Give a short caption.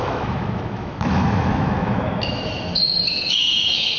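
Basketball bouncing on a hard indoor court during one-on-one play.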